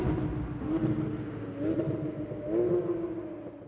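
High-performance car engine and exhaust revving, its pitch swinging up in three short surges about a second apart, then fading out near the end.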